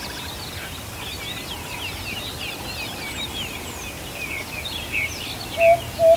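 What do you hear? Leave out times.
Chorus of birds with many overlapping high chirps and trills.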